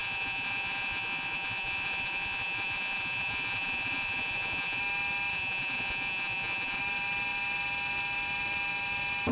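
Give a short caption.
Benchtop drill press motor running steadily, spinning a felt polishing cone used to buff a clear plastic part.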